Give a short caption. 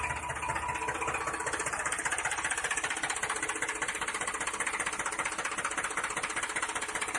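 Tractor engine sound.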